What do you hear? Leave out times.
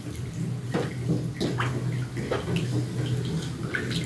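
A spatula stirring a runny homemade soap mixture in an enamel basin: liquid sloshing with small splashes, drips and scrapes against the basin as sugar syrup is slowly worked in. A steady low hum runs underneath.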